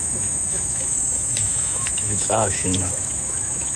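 Steady, high-pitched insect chorus in the bush. A short vocal call sounds once a little past halfway, with a few faint clicks.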